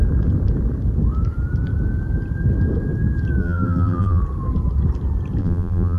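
Wind buffeting the microphone as a low rumble, with a faint siren wailing behind it: its pitch rises, holds, slowly falls, then rises again near the end.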